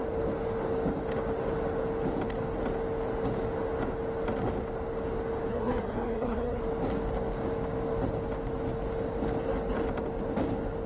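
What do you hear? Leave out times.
A diesel local train running at speed, heard from inside the passenger car: a steady rumble of wheels on rails with a constant whine.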